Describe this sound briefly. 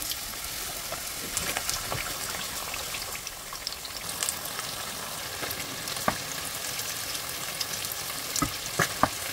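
Spring rolls shallow-frying in hot oil in a non-stick pan: a steady sizzle with scattered crackling pops.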